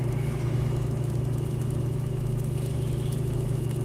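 Omelette frying gently in a nonstick pan, a faint sizzle under a steady low hum.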